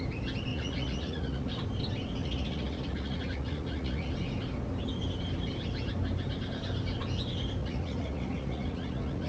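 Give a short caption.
Gouldian finches chirping and twittering.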